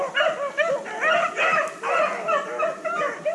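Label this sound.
beagle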